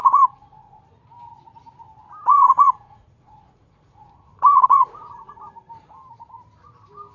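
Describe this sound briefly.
Zebra dove (local perkutut) singing.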